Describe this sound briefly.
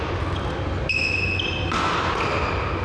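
Badminton rally.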